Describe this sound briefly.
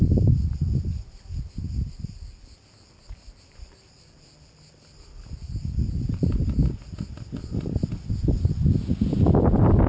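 A steady, high-pitched chorus of buzzing insects, under irregular low rumbling gusts of wind on the microphone.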